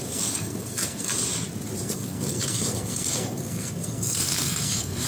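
Dry sand-cement chunks crumbled by hand: a run of short, crisp crunches and crackles with grit and powder sifting through the fingers, the sharpest crunch about a second in. A steady low rumble runs underneath.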